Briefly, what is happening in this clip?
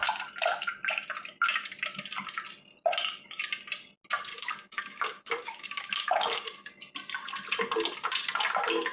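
A thin stream of water poured from a plastic water bottle into an open aluminium drink can, trickling and splashing unevenly throughout.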